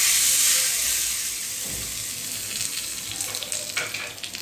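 Tempering of hot coconut oil with mustard seeds and dried red chillies sizzling as it is poured from a tempering ladle onto a coconut-based curry; the sizzle is loudest at first and fades gradually, with a few crackles near the end.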